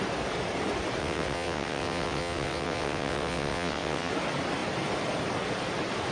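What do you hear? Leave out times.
Shallow, fast stream rushing over rocks and boulders: a steady, unbroken rush of water.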